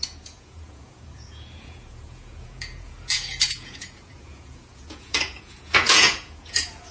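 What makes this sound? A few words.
spoon and dishes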